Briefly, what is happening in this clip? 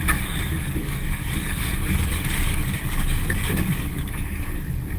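Wind rumbling on the microphone over choppy water slapping against a small boat's hull.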